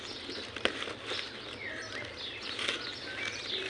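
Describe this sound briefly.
Strawberry leaves and stems rustling and crackling as a hand picks berries from the plants.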